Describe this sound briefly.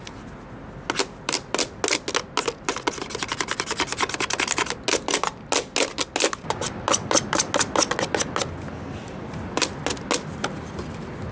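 A metal blade scratched repeatedly across the hard plastic casing of a cordless phone keypad in quick, sharp strokes.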